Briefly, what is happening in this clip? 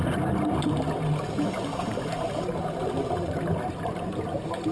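Scuba regulator heard underwater.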